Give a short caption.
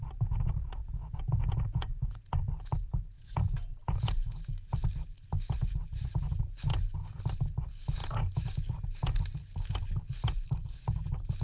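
Two-stroke chainsaw engine revving down.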